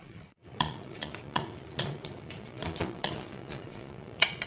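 A metal spoon clinking irregularly against a ceramic bowl while quick oats and banana are stirred and mashed, starting about a second in.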